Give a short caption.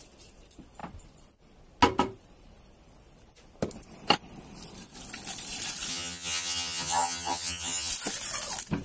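Boiled meat sizzling in a hot frying pan as saffron liquid is poured over it.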